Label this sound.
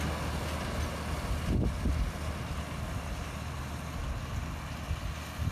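tractor engine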